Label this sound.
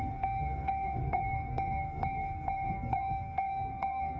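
level crossing bell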